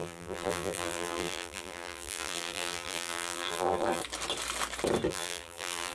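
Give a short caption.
Plastic packaging crinkling and rustling as a white poly mailer bag is handled and zip-lock parts bags are pulled out and shuffled, with many sharp irregular crackles.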